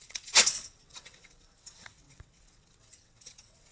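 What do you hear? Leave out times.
Green husk leaves being torn off a fresh ear of corn by hand: a series of short ripping, crackling tears with pauses between them.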